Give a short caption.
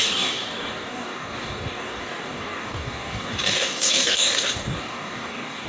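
Crisp fried ribbon murukku pieces tipped into a stainless steel container, rattling and clinking against the metal.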